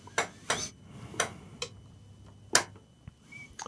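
A few light, separate clicks and taps of handling as a laptop charger plug is fitted into the laptop's power jack, the loudest about three-quarters of the way in.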